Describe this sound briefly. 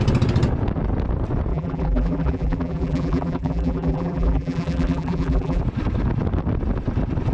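Small outrigger boat's engine running steadily under way, with wind on the microphone and water rushing past the hull.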